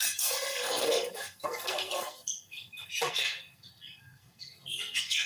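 Long metal spoon stirring and scraping a wet rice mixture in an aluminium pressure cooker, in several short, irregular bursts.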